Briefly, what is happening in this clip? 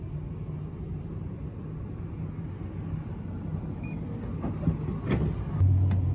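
A street drinks vending machine being used: coins clicking in early on.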